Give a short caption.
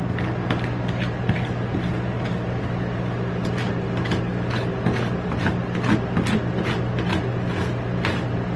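Metal spatula scraping and tapping on the frozen steel plate of a rolled-ice-cream pan as the ice cream base is spread and smoothed thin: a run of quick scrapes and clicks over a steady low hum.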